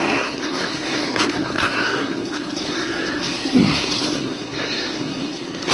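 Fig leaves and branches rustling as the camera is pushed through the foliage, in soft intermittent brushes with a couple of light clicks. About three and a half seconds in there is one short low sound that falls in pitch.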